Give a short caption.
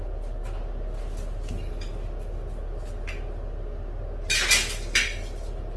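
Hand tools being handled on a ceramic tile floor: a few brief knocks and clatters of hard objects.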